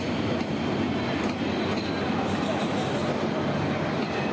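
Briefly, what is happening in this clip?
Passenger coaches of a Bangladesh Railway intercity train rolling past close by as it pulls into the station, a loud, steady rumble of wheels on rail.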